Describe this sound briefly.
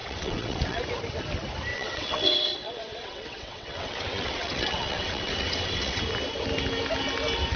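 Footsteps wading and splashing through ankle-deep floodwater on a street, with people's voices around.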